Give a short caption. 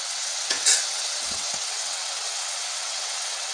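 Food frying in a pan with a steady sizzle.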